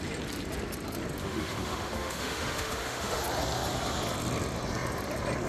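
Busy city street traffic: a steady rumble of road vehicles, with one passing louder through the middle before easing off.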